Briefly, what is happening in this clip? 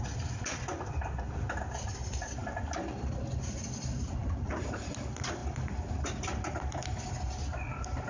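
5-inch gauge miniature train rolling along its steel track, a steady low rumble from the wheels with many irregular clicks and clacks.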